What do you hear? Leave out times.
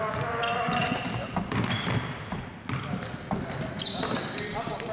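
Basketball game on a hardwood gym floor: the ball bouncing and thudding among players' indistinct shouts and calls.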